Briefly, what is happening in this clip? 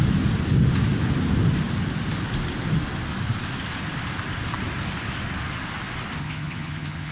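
Thunderstorm.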